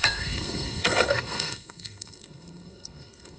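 Two sharp clinks of a utensil against a dish, about a second apart, the first ringing briefly, then near silence.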